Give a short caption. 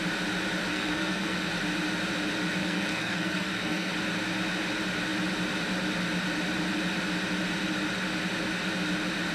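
Light propeller aircraft in cruise flight: a loud, steady drone of piston engine and propeller under a constant rush of wind over the wing-mounted camera.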